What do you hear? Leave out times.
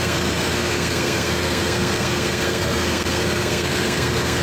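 Inside the cabin of a LiAZ 6213.21 articulated city bus idling in traffic: a steady engine and blower hum.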